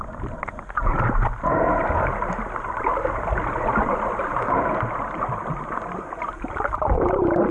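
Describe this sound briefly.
Water sloshing and gurgling against a camera held just below the surface, muffled and irregular, swelling and dipping in loudness with small clicks throughout.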